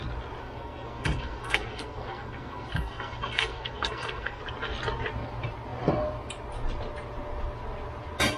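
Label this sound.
stirring food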